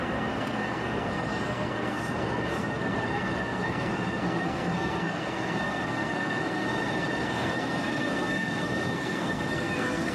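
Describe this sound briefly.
Sound Transit Link light rail train pulling into an underground station platform: a steady rumble of the train running on the rails.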